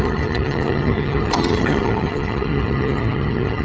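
Steady sizzling hiss of beef pieces frying in oil on a large steel tawa, with two sharp metal clinks of the spatula against the griddle about a second and a half and two seconds in.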